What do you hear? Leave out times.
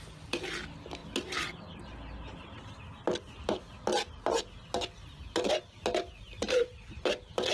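Chicken pieces and sliced ginger sizzling in a hot wok while a spatula stirs and scrapes them, with frequent clinks against the pan.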